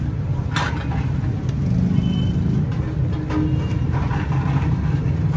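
Steady low mechanical rumble, with a sharp click about a second in.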